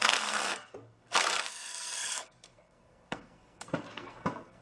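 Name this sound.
cordless driver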